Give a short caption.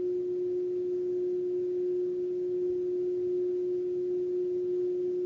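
A steady, unwavering single-pitch tone, a mid-low hum-like whine that holds the same pitch throughout.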